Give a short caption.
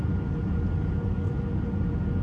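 Airbus A319 cabin noise heard from a window seat over the wing on descent: a steady low rumble of engines and airflow with a constant hum above it.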